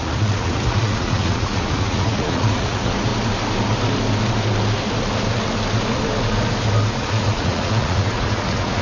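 A stream's flowing water rushing steadily, with a low rumble underneath.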